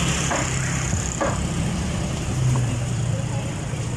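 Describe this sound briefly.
A motor vehicle's engine runs with a steady low hum.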